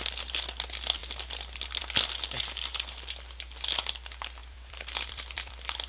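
A Honey Tongtong potato-chip bag being torn open by hand: a run of plastic crinkling and crackling with one louder crackle about two seconds in.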